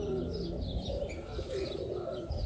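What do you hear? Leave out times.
Pigeons cooing over and over in short low calls, with small birds chirping higher up.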